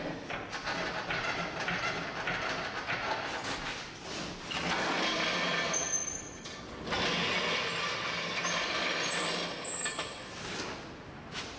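A heavy steel workbench and a floor jack scraping and rolling on a concrete floor as the bench is shifted, with a couple of short high squeaks.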